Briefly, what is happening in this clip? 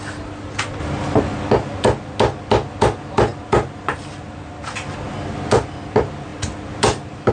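Heavy Chinese cleaver chopping roast goose on a thick round wooden chopping block.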